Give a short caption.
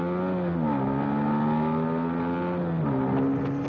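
Yamaha R15 motorcycle's 155 cc single-cylinder engine accelerating on the road.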